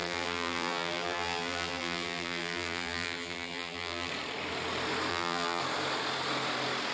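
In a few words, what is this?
kart engine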